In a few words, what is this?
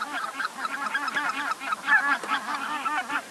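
goose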